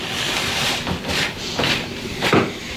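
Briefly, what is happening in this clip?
Sounds of someone moving about a small kitchen.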